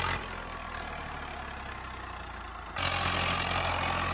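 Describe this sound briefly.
Swaraj 735 FE tractor's three-cylinder diesel engine running with a steady deep drone.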